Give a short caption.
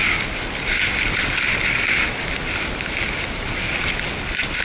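Snow crunching and scraping under a climber's boots and ice axe, in short uneven patches.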